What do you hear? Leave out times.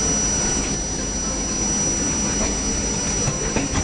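Deccan Queen passenger train running through the station yard, heard from an open coach door.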